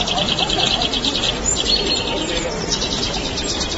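A small songbird singing two rapid, high trills, each a string of quick chirps lasting about a second and a half, over faint background noise.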